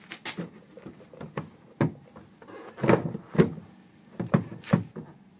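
Plastic rear tail-light housing of a Nissan Tiida knocking and clicking against the car body as it is pushed back into place, its studs going into their holes and its clip catching. A string of sharp knocks, the loudest about two and a half to four and a half seconds in.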